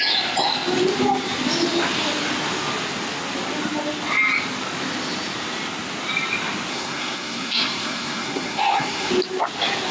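Several people murmuring prayers quietly under their breath, indistinct and overlapping, in short scattered fragments over a steady background hiss.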